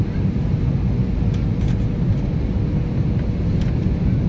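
Steady cabin noise inside an Airbus A320neo on approach: a low rumble of engines and airflow with a faint steady hum above it.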